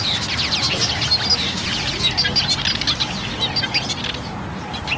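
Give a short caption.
Southern masked weavers chattering and chirping, many short high calls overlapping throughout.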